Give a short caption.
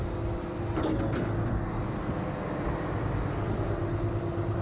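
Heavy rotator wrecker's diesel engine running with a steady hydraulic whine as its boom winches lift the loaded trailer on cables.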